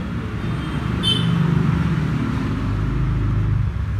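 A steady low background rumble that swells a little about a second in and eases near the end, with a short high-pitched squeal about a second in.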